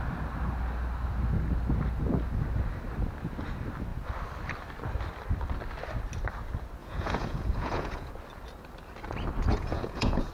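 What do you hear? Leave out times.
Low wind rumble on the microphone.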